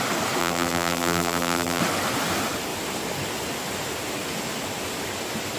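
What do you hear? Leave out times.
Shallow mountain stream rushing over rocks.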